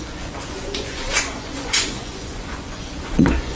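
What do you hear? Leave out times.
Close-miked eating sounds of chicken and rice eaten by hand.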